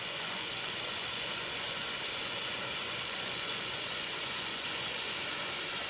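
1904 steam fire engine pumping, with a steady rushing hiss of steam venting from it.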